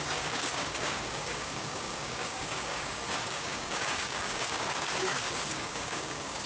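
Meat sauce frying in a skillet over a gas burner: a steady sizzle with bursts of crackling and popping near the start and again about three and a half to five seconds in.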